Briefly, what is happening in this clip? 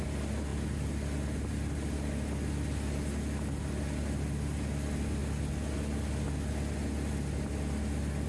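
Boat engine running steadily at cruising speed: a loud, even low drone that holds unchanged throughout.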